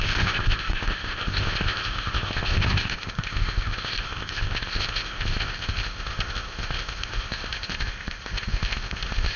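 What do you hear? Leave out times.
Mountain bike descending a rough dirt trail: wind rumbles steadily on the camera's microphone while the bike clatters and knocks over bumps.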